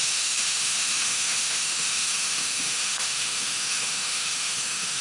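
Grated garlic sizzling in hot oil in a small non-stick pan as it is stirred with a steel spoon: a steady frying hiss that eases slightly, with one light click about three seconds in. The garlic is being fried only briefly to take off its raw edge in a tempering of oil with mustard seeds, fenugreek and asafoetida.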